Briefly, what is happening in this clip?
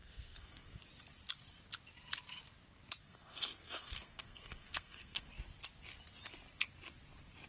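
Fresh cilantro and green onion stalks snapped and torn by hand.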